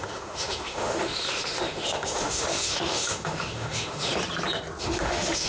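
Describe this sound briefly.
Metal spoon stirring cocoa powder and flour into milk in a ceramic mug: quick, irregular clinks and scrapes of the spoon against the mug's sides.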